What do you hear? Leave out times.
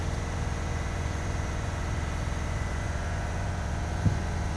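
Steady low hum of a running motor or machine, even and unchanging throughout, with a single sharp click late on.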